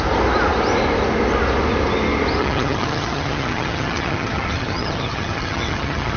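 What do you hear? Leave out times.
Outdoor harbour ambience: a steady low rumble with short, high bird chirps scattered through it.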